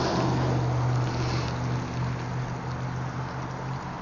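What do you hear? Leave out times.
Tyres of a 1997 Giant Iguana mountain bike hissing on rain-soaked pavement, mixed with wind on the microphone.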